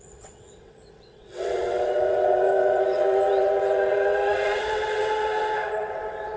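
Sound system of a Bachmann K27 garden-railway model steam locomotive sounding its steam whistle through the onboard speaker: a chord of several steady tones with hiss. It starts abruptly about one and a half seconds in, holds for about four seconds, then fades out.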